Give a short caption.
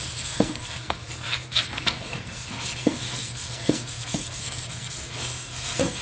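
A gray Scotch-Brite scuff pad rubbing back and forth over a primed plastic bumper cover, a soft steady scrubbing broken by scattered light knocks and clicks. The primer is being scuffed so the base coat will adhere.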